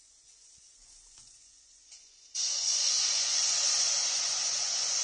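Vegetable stock poured from a plastic jug into a hot stainless-steel pot of fried onions, spices and potatoes. A loud, steady hiss starts suddenly about two and a half seconds in as the liquid hits the hot pan.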